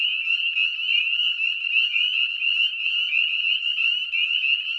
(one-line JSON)
{"title": "Roy H. Park Preserve. Finger Lakes Land Trust - Spring Peepers (Pseudacris crucifer)", "date": "2021-04-08 21:00:00", "description": "Spring Peepers (Pseudacris crucifer) recorded in wetland marsh.\nSennheiser MKH 8040 stereo pair on stands, 1.5 metre spread.", "latitude": "42.43", "longitude": "-76.32", "altitude": "433", "timezone": "America/New_York"}